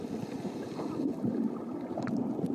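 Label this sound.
water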